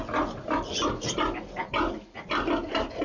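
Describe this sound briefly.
Pietrain-cross piglets squealing and grunting in rapid, repeated cries while being held up by the hind legs for iron injections.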